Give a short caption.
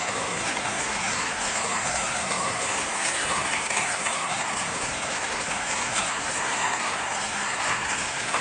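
A steady rushing hiss with a few faint clicks.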